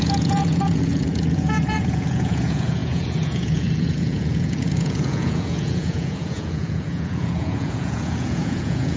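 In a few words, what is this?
motorcycle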